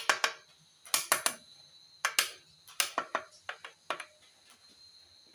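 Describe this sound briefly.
Metal clinks and taps of a main bearing shell being handled and seated in the centre saddle of an air-cooled Volkswagen engine case half.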